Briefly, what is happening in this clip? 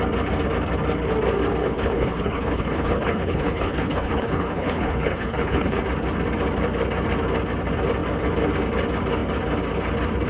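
A narrowboat's diesel engine running steadily at low speed, a continuous low drone with a hum.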